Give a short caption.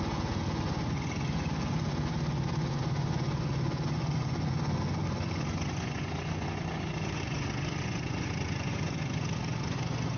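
Kart engine running steadily at low, nearly constant revs.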